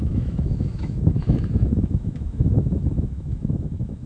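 Wind buffeting the microphone: a loud, low, gusty noise that rises and falls irregularly.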